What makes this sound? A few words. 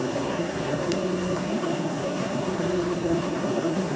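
motor hum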